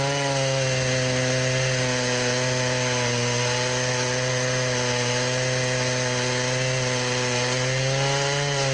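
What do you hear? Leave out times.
Stihl 660 two-stroke chainsaw with an Oregon ripping chain on a 36-inch bar, mounted in a Granberg chainsaw mill, running at full throttle while ripping a green hickory log.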